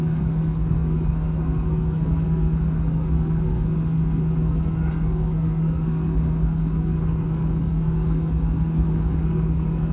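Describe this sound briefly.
Airbus A321 cabin noise while taxiing after landing: a loud, steady low drone with a strong humming tone that holds the same pitch throughout.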